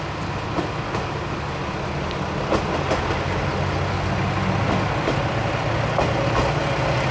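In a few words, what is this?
diesel railcar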